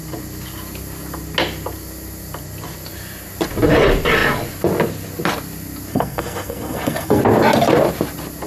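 A long rubber hose being handled and laid around an engine bay, rubbing and scraping against engine parts in two longer stretches, with a sharp click about a second in and several light knocks.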